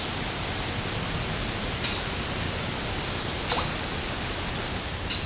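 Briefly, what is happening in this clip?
Swamp ambience through a trail camera's microphone: a few short, high bird chirps scattered over a steady high-pitched tone and a low, even hiss.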